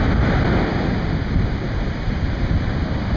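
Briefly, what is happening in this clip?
Ocean surf: big waves breaking and foamy wash surging up the beach, with wind rumbling on the microphone.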